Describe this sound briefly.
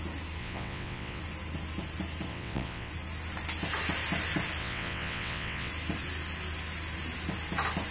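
Cabbage and pork stir-frying in a carbon-steel wok over a steady low hum.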